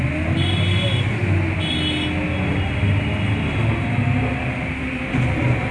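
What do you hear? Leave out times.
Cabin noise of a city bus on the move: engine and road rumble throughout.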